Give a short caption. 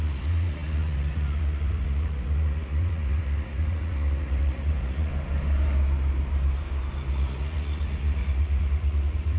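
Forklift engine running with a steady low rumble as it carries a stack of timber planks.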